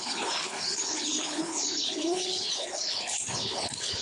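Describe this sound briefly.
Birds chirping and calling in the background.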